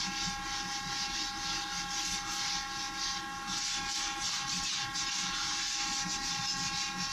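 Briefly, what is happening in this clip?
Cloth rubbing wax polish over the metal bed and fence of a surface planer.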